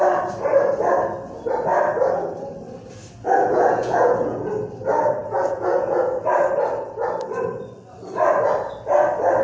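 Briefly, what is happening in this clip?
Dog barking over and over in runs of several barks, with short pauses between the runs.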